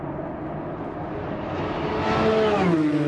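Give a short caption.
Several endurance race cars (WEC prototypes) passing in a group, their engines loud and dropping in pitch in quick repeated steps as they shift down, one car after another.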